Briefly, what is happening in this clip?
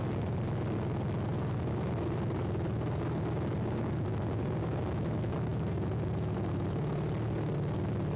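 Supercharged V8 of a 1600 hp Dodge Challenger running on a chassis dyno.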